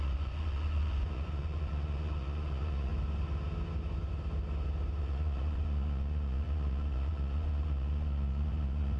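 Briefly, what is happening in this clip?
Cessna 172P's four-cylinder Lycoming engine and two-blade propeller droning steadily in flight.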